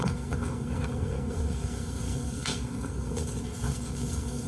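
Soft handling sounds of a perilla-leaf bossam wrap being folded by hand, with two short sharp clicks, one just after the start and a sharper one a little past halfway.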